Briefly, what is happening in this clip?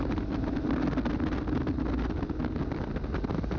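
Caterham Super 7 driven at speed with its engine running, heavily overlaid by wind buffeting the microphone in the open cockpit.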